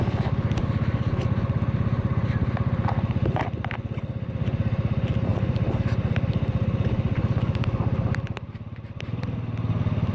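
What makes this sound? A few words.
scooter engine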